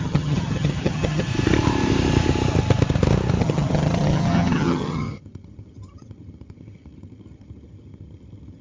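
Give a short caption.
Trial motorcycle engine revving unevenly.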